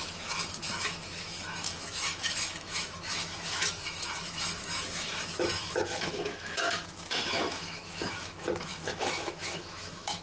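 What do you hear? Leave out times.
Knife slicing duck breast on a wooden cutting board, with scattered clicks and taps of the blade and a carving fork against the board.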